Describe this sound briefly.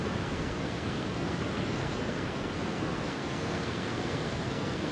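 Steady rush of surf breaking on a beach, with some wind on the microphone.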